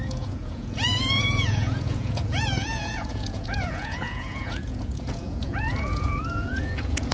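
Newborn puppies squealing and whimpering as they jostle to nurse: about five short, high-pitched, rising-then-falling cries, over a steady low rumble.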